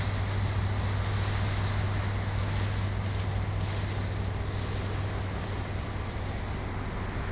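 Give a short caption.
Choppy sea waves washing and breaking around a boat, over the boat's steady low engine drone, with wind buffeting the microphone.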